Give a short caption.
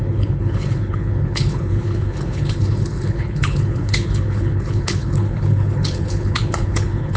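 Close-up chewing and biting of fried shrimp tempura, with many short crisp clicks and mouth smacks scattered throughout, over a steady low hum.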